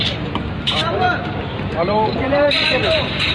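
People's voices talking in the background, with a few short clicks.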